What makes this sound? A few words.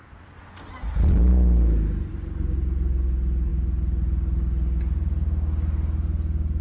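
car exhaust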